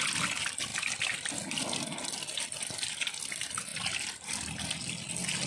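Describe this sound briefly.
A stream of water pouring and splashing over raw chicken pieces as hands rub and rinse the meat, with steady trickling and small splatters.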